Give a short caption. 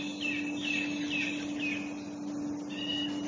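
Songbirds singing in woodland: a series of different short, high whistled phrases.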